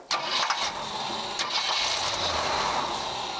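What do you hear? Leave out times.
Starter motor cranking a 1965 Ford 352 V8 that does not fire: a few short bumps of the starter.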